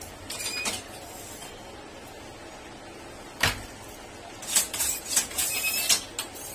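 Wooden handloom being worked by hand while weaving a Banarasi silk saree: a single sharp wooden knock a little under three and a half seconds in, with short bursts of rattling, scraping clatter from the loom's moving parts about half a second in and again from about four and a half seconds in.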